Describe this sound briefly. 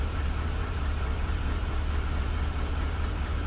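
Toyota Tundra's 5.7-litre 3UR-FE V8 idling steadily with a diesel-like knock, echoing off nearby walls. The knock comes with mild cold weather of about 50 °F and is said to be normal for this engine.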